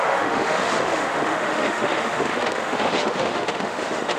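Airbus A380 jet engines making a loud, steady rush of noise that fades slightly as the airliner rolls out along the runway after landing. Wind buffets the microphone.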